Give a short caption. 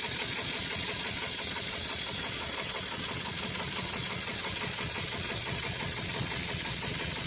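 HighTex 7273CNC heavy-duty programmable pattern sewing machine stitching stiff winch-strap webbing with very thick thread.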